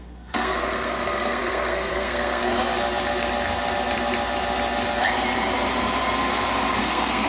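Electric tilt-head stand mixer starting up about half a second in and running with a steady motor whine while it beats cream cheese and butter frosting as powdered sweetener is added. Its pitch steps up twice, then it winds down near the end.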